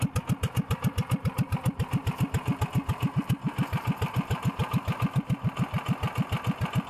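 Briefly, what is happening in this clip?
Commuter TE390 three-wheeler's 341 cc Kawasaki industrial engine idling through a straight-pipe exhaust, a loud, even, steady beat.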